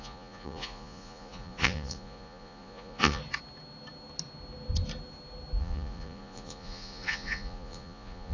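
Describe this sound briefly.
Irregular, scattered clicks of a computer mouse and keyboard keys.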